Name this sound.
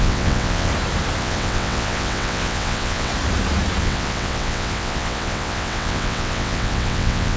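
thunderstorm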